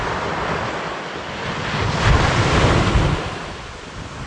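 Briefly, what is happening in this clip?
Surf breaking on a beach, the wash of noise swelling and easing, with wind rumbling on the microphone.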